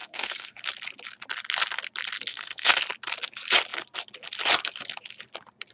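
Trading-card pack wrapper crinkling in the hands, a run of sharp, irregular crackles that stops about five and a half seconds in.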